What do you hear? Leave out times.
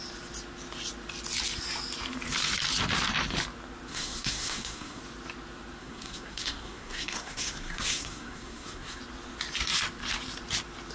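Graph-paper notebook pages being turned and folded by hand: crisp paper rustles and crinkles coming in irregular bursts.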